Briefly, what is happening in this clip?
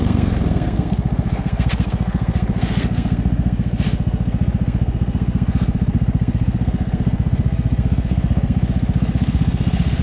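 Single-cylinder engine of a 2017 Honda Grom with an Arrow X-Kone exhaust, pulling along a dirt trail with the throttle rising and falling.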